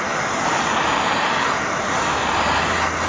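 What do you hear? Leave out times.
Handheld gas torch burning with a steady loud hiss as it heats an aluminium engine cover to free a bearing.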